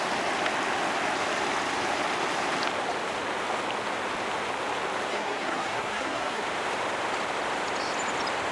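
River water rushing and splashing over rocks at a small waterfall, a steady hiss. About two and a half seconds in, the sound becomes slightly duller and continues as steady rushing.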